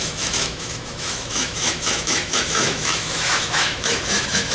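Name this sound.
coping saw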